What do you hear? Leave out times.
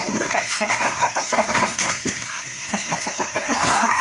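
Chickens clucking and calling.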